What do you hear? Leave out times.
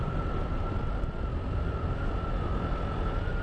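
Motorcycle riding along at a steady speed: engine running with a thin, steady high whine over heavy wind rumble on the microphone.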